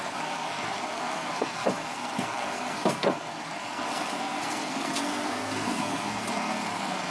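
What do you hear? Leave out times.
A few sharp wooden knocks as a cricket bat is handled and turned over on a wooden workbench.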